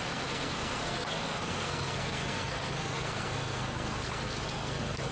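Tuned Mitsubishi Lancer Evolution X, turbocharged 2.0-litre four-cylinder of about 500 hp, rolling slowly at low revs with a steady low exhaust rumble.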